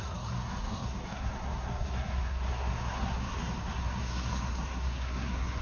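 Wind buffeting the microphone: a steady, fluttering low rumble with no clear engine pitch.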